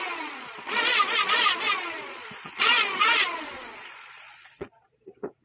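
Handheld power tool run in three bursts, its motor pitch wavering under load and sliding down as it winds down after each release. It stops about four and a half seconds in, and several light wooden knocks follow.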